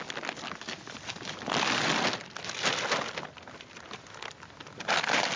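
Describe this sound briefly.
A large ground sheet being shaken out and folded by hand: continuous crinkling and rustling of the sheet, with a few louder rustles as it is swung and doubled over.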